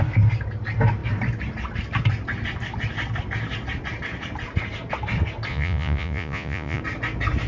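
Water running in through a newly fitted float valve and splashing into the water tank, with a fast, even crackle of sputtering several times a second.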